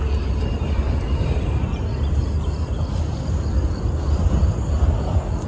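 Steady low rumbling outdoor noise with a faint hiss above it and no clear single source.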